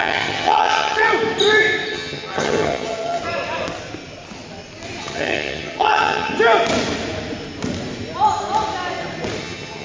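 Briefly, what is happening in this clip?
Rubber dodgeballs bouncing and smacking off the hardwood gym floor and players at irregular moments, with short sneaker squeaks and players' voices, all echoing in a large gym.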